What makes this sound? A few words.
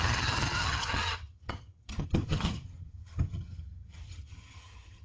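reciprocating saw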